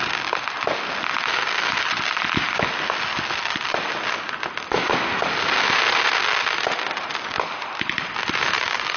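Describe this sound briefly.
Aerial fireworks display: shell bursts going off in quick succession as a run of sharp bangs and pops, over swells of crackling.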